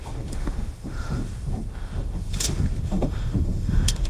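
Wind buffeting the microphone in a low rumble, with a few sharp clicks and light knocks from hands handling a sturgeon and a steel tape measure on the boat deck.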